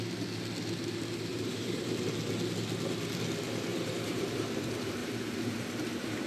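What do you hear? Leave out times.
N gauge model train running on the layout.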